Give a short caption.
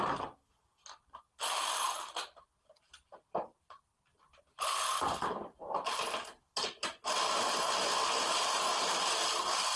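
A power tool runs in several bursts.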